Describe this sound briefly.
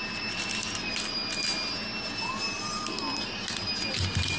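Small packets being handled: scattered light clicks and rustles.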